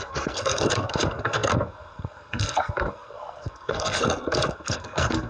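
Irregular close clicks and rustles as a hand and a small dog's head move right up against the phone. One sharper click comes a little under two seconds in, followed by a quieter lull in the middle.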